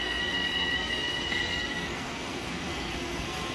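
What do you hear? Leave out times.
Long Island Rail Road electric train pulling into an underground station platform.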